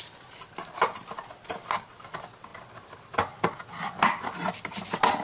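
Thin wooden craft-kit panels being handled and fitted together by hand: scattered light clicks, taps and rubbing as tabs are pushed into slots, with two sharper knocks in the second half.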